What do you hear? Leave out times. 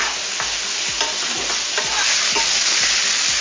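Food frying in a pan, sizzling steadily while it is stirred with a wooden spoon, with scattered knocks of the spoon against the pan.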